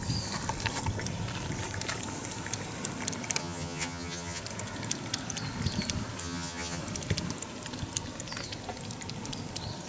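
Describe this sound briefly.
Cats lapping water from a concrete basin of standing water: a run of quick, irregular wet ticks.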